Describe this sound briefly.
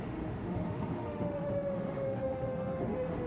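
TRA EMU500 electric multiple unit running past along the platform with steady wheel-on-rail noise.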